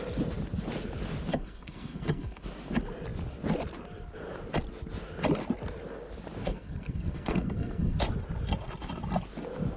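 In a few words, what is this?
ice crunching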